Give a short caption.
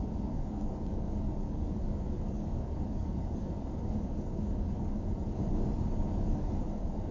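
Car driving at a steady pace: a constant drone of engine and tyre-on-road noise.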